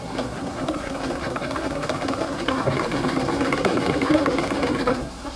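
Electric sewing machine running a zigzag stitch through elastic and knit fabric, a fast, steady run of needle strokes lasting about five seconds before it stops. A short click follows just before the end.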